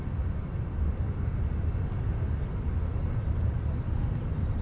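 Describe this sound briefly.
Downtown city street ambience: a steady, even rumble of traffic and street noise, heaviest in the low end, with no single sound standing out.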